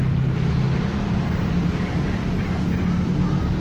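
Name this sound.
engine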